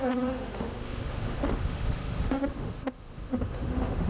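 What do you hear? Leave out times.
Honey bees buzzing as they fly close past the microphone, the buzz swelling and fading again and again, over a steady low rumble and a few light clicks.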